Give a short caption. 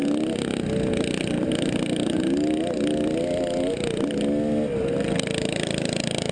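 Mini bike engine running hard during a race, heard from the rider's helmet camera, its pitch climbing and dropping again and again as the throttle is opened and closed through corners and straights.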